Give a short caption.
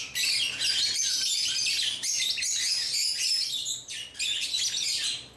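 Several pet African lovebirds chirping without pause, a dense high-pitched chatter of overlapping calls.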